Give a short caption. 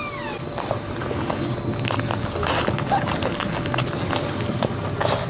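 Maltese mother dog licking her newborn puppy, a run of small wet licking clicks.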